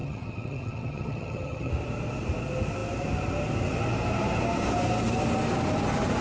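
JR West commuter electric multiple unit pulling out of the station and accelerating, its motors giving a whine that rises in pitch. Low rumble of the wheels on the rails underneath grows louder as the cars pick up speed.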